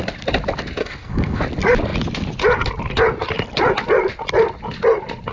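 A dog barking repeatedly, about two barks a second from roughly two and a half seconds in, over water splashing in puddles.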